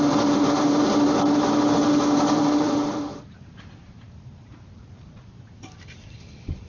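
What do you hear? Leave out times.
Bench power tools running steadily in a workshop, a bandsaw and a small belt sander cutting and sanding metal bracket pieces.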